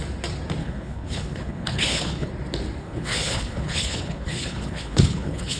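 Wrestling shoes shuffling and scuffing across foam wrestling mats during shadow-wrestling footwork, with short taps and scrapes. A single heavy thud comes about five seconds in.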